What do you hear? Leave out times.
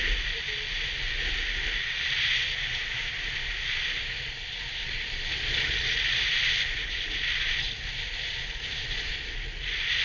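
Skis scraping and hissing over groomed, track-cut snow.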